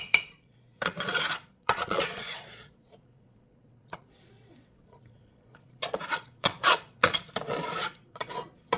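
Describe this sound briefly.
A metal spatula and spoon scraping and knocking against a cast-iron skillet as food is scraped out of it. The scrapes come in quick runs with short pauses.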